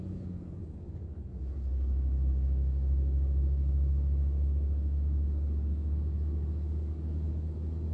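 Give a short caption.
MAN LE280B 4x4 truck's diesel engine running under way, its note dipping briefly a few times.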